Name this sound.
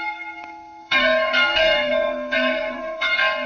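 church bell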